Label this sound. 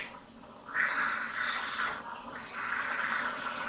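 breathing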